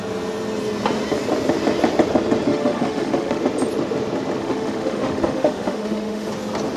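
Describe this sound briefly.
Volvo EC380E crawler excavator running, its engine and hydraulics giving a steady drone.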